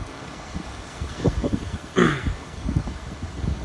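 Wind buffeting the microphone as an uneven low rumble, with a short falling vocal sound from the man about two seconds in.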